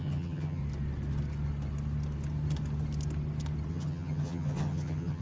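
Car cabin noise while driving: a steady low engine and road hum, with a few light clicks and rattles.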